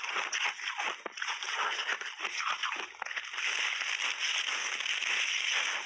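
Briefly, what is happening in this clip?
Close-miked crunching of dyed shaved ice being bitten off in big mouthfuls and chewed: dense, continuous crackling.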